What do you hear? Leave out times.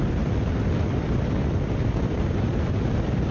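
Steady, unbroken drone of a high-wing single-engine light airplane in flight, engine and propeller mixed with rushing wind on a camera mounted outside the aircraft; the noise is heaviest and deepest in the low end.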